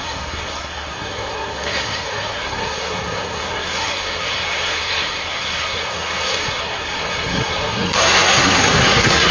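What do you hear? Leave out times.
Farmall tractor engine running steadily at a low, even pitch as it pulls a potato digger.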